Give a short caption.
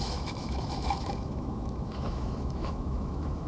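Wind buffeting the microphone of a small quadcopter's onboard camera. A few scrapes and knocks come through.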